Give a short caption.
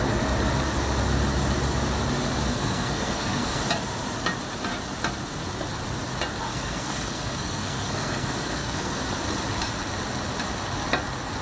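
Bread slices and cabbage-and-egg patties sizzling in butter on a flat griddle, with scattered sharp clicks of metal utensils against the griddle.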